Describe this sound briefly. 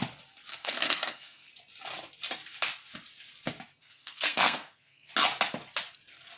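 Plastic bubble wrap and packing tape crinkling and crackling as a heavily taped parcel is pulled open by hand, in many short, irregular bursts.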